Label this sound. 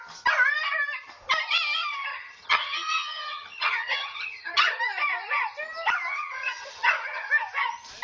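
dog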